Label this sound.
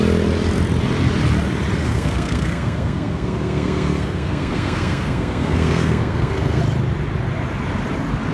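siren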